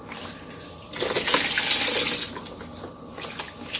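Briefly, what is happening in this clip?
Large wet sponges being squeezed and dunked in a plastic tub of soapy water.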